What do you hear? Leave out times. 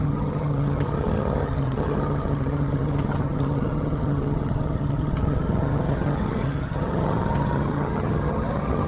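KTM Duke 200's single-cylinder engine running under way, its pitch rising and falling with throttle and gear changes.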